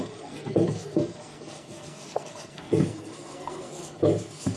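Marker pen writing on a whiteboard: a series of short rubbing strokes, with a pause of a second or two in the middle.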